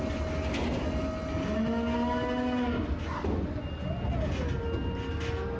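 Limousin calves mooing several times, with one long, low moo about two seconds in and a long, higher one near the end. Under the calls is the low, steady rumble of the livestock truck's idling engine.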